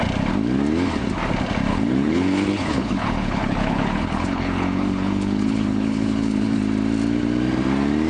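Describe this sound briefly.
Honda CBR900RR Fireblade inline-four engine running through a Yoshimura carbon slip-on exhaust.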